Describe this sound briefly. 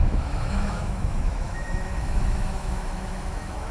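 Small quadcopter drone lifting off the pavement and hovering low.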